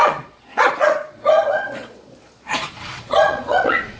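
A small dog barking: a string of short barks with brief pauses between them.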